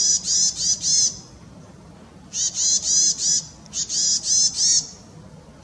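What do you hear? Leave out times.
Chestnut-bellied tit calling.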